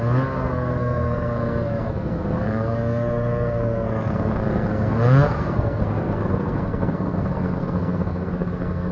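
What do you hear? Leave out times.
Indy Trail snowmobile's Rotax 503 two-stroke twin running underway. Its pitch rises and falls with several throttle blips, holds steady for a stretch.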